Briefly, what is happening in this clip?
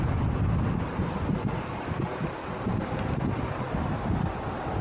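Wind buffeting the microphone over a low, steady engine hum.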